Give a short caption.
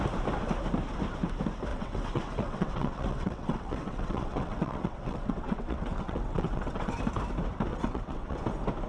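Durango & Silverton narrow-gauge steam train running along the track, a steady dense rumble and clatter of the locomotive and coaches that does not let up.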